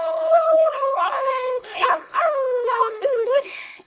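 A boy's voice imitating an animal howl: a long, high wail that slowly sinks in pitch, breaks off about two seconds in, then returns as a second falling howl that wavers and fades near the end.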